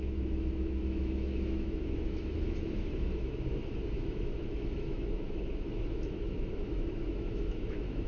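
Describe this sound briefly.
Lint 41 diesel railcar running along the line, heard inside the driver's cab: a steady, loud rumble of engine and wheels on the rails.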